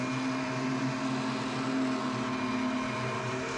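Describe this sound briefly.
Handheld vacuum cleaner running steadily.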